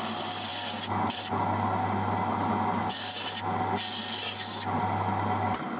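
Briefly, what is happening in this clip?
Pillar drill running and drilling through a copper boiler barrel and its butt strip.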